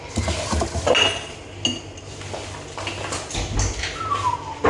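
Kitchen clatter: a scatter of knocks and clinks as pots and utensils are handled, with a heavier knock near the end. Just before it, a man whistles a couple of falling notes.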